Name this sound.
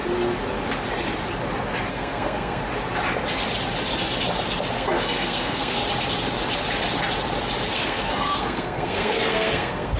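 boiling water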